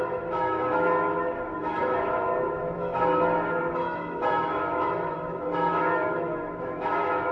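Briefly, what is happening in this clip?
Church bells of Notre-Dame-de-la-Croix in Paris pealing for Sunday mass.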